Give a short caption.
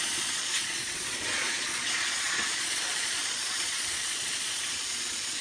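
Steamer wand hissing steadily as it jets steam onto clear bra (paint protection film), heating the adhesive so the film peels away without leaving residue.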